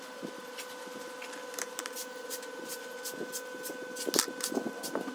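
Small clicks and taps of plastic and metal model parts being handled and fitted together as a shaft is pushed into a miniature RC-truck differential housing, with the loudest cluster of clicks about three-quarters of the way through. A faint steady hum runs underneath.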